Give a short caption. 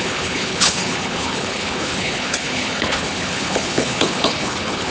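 Metal hand tools working a sand-casting mold in a steel flask, a steel rod and a hammer, giving sharp metallic clinks.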